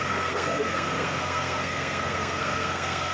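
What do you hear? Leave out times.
Busy railway station platform: many voices chattering over a steady engine hum with a constant high whine.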